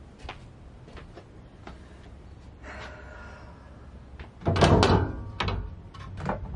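Soft, scattered steps and clicks, then, about four and a half seconds in, a kitchen drawer is pulled open loudly, with the things inside rattling. A few lighter knocks and clatters follow.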